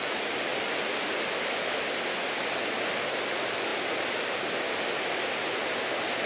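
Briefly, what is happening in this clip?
Mountain stream running high, rushing over rocks and small cascades in a steady, even wash of water.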